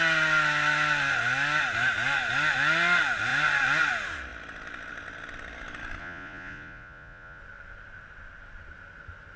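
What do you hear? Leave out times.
A chainsaw revs briefly.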